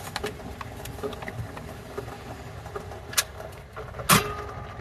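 Hands handling coffee-making things in a small space: light scattered clicks, taps and packaging rustles, with one sharp knock about four seconds in, the loudest sound.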